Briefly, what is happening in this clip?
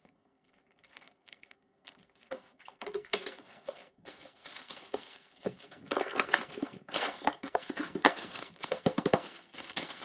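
Wrapping paper rustling and crinkling as a handbag is unwrapped by hand.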